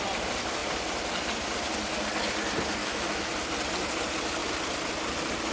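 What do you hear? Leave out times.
Truck engine running steadily, powering the loader crane that swings a net basket of carp.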